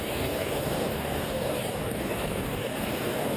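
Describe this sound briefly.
Kawasaki engine and pusher propeller of an ultralight powered hang-glider trike running at reduced power on a landing approach, with air rushing past the microphone.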